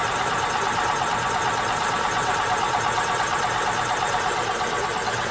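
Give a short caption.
Single-cylinder Robin 350 cc golf-cart engine cranking over steadily on its starter without firing, its spark plug replaced by a compression gauge for a compression test.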